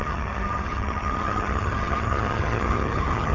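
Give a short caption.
Snowmobile engine running steadily along a trail.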